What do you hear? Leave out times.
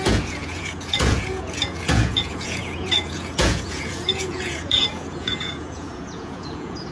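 A metal spoon stirring oats into liquid in a clay bowl, with several sharp clinks as it knocks the bowl's side.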